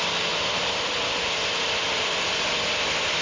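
Supercharged engine of a modified pulling tractor running flat out under load, a loud, steady, dense blare without let-up.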